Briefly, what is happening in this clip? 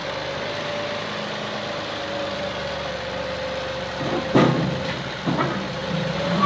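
John Deere 2038R compact tractor's diesel engine running steadily at low speed as it creeps forward.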